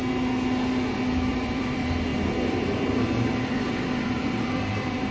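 Southwestern Industries LPM vertical machining center moving its table along the X and Y axes together under its axis drives: a steady mechanical hum with a low rumble that swells slightly about a second in.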